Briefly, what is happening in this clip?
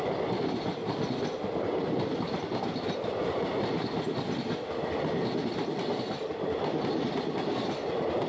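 Passenger train coaches rushing past at speed.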